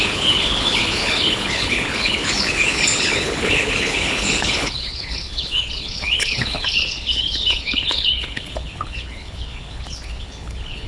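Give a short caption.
Morning bird chorus: many songbirds singing overlapping chirping phrases.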